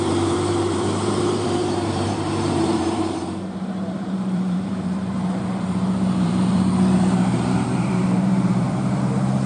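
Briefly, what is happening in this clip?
Hino truck diesel engines pulling up a steep climb, a steady low drone.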